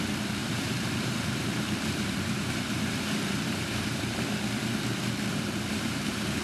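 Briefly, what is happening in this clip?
The four Rolls-Royce Merlin V12 engines of an Avro Lancaster bomber running together on the ground, propellers turning, with a loud, steady, even drone.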